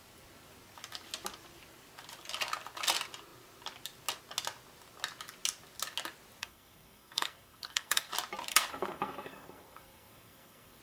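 Irregular light clicks and taps of plastic buttons being handled and pressed onto cardstock, mixed with the short crackle of adhesive dots being peeled off their backing roll. The clicking starts about half a second in and stops a little before the end.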